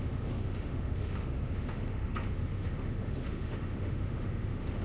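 Steady low mechanical rumble heard from inside a car's cabin, with a few faint clicks and ticks over it.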